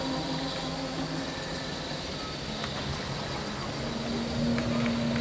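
Stage-show soundtrack over an arena sound system: a low rumbling noise, then a single low note held from about three and a half seconds in.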